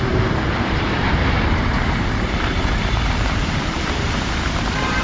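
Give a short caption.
City street traffic on wet roads.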